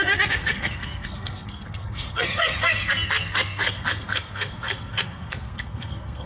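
A person laughing in two bouts of quick, high-pitched giggles, several pulses a second.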